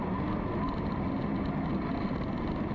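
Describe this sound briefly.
Sprint car V8 engines at full racing speed heard from an onboard camera, the pitch rising and falling as the throttle comes off and back on through the turns, over a steady rush of noise.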